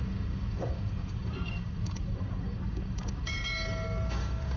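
Steady low rumble of street traffic, with a few sharp clicks and, from about three and a half seconds in, a ringing tone held for about a second.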